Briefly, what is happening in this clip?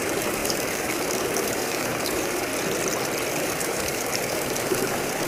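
Terracotta jar fountain running, with water trickling steadily down the jar's terracotta surfaces into the basin below.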